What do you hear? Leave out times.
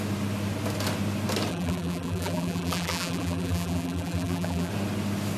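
Charcoal grill crackling and popping under skewered enoki mushrooms.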